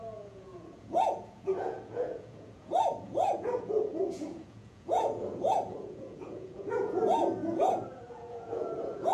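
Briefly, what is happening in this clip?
Dogs barking in a shelter kennel, in repeated bouts of rapid barks with brief lulls between them, mixed with some whining calls.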